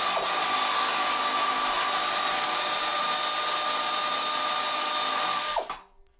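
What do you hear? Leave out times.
Pneumatic air ratchet with a 9/16 socket spinning off a nylock nut.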